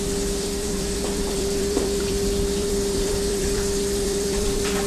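Kitchen tap running steadily into a sink, with a steady hum under the water noise and a few faint ticks.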